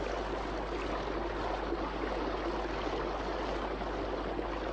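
Steady rushing of a fast-flowing stream's current: an even, unbroken water noise.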